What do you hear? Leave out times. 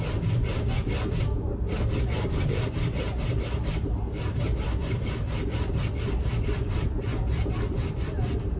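Cassava being rubbed up and down a long stainless-steel hand grater in quick, steady rasping strokes.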